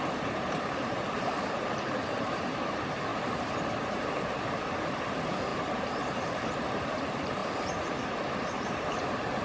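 Shallow river rushing steadily over rocks and riffles.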